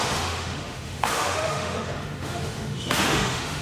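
Badminton rackets striking the shuttlecock in a fast doubles rally: three sharp cracks, at the start, about a second in and just after three seconds, each ringing out in the large hall.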